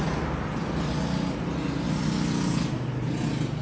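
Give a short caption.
A steady, low mechanical drone of a motor running.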